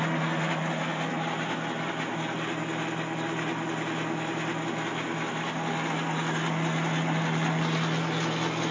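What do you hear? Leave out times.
1950 Craftsman 12-inch metal lathe with its half-horsepower electric motor.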